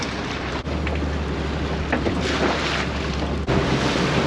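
Fishing boat's engine running steadily under way, with wind buffeting the microphone and water noise. The engine's low note changes about a second in and again near the end.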